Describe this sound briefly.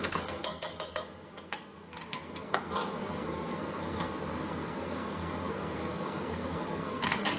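A metal spoon clinks and scrapes against a pressure cooker as frying masala is stirred.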